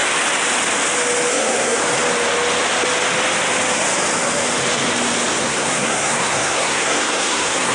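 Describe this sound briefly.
Outboard engine of an RNLI D-class inshore lifeboat running at speed, a faint wavering whine over a steady, loud rushing noise of spray and moving air.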